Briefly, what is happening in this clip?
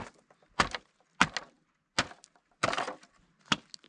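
Hatchet blows breaking up a wooden pallet.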